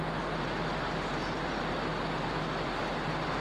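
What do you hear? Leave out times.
Steady rumble and rush of the ferry Ogasawara Maru under way, with a constant low hum and no changes.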